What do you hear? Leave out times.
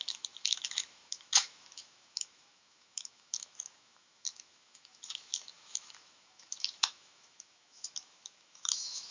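Foil booster-pack wrapper of Pokémon trading cards being torn open and crinkled by hand.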